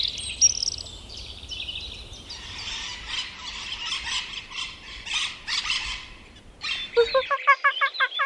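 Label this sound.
dog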